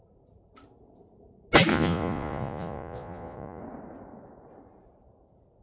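A single 12-gauge slug shot from a Remington 1100 semi-automatic shotgun, about two seconds in, with its echo dying away over about three seconds.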